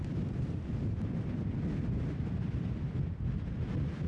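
Strong wind buffeting the microphone: a loud, continuous, deep rumble.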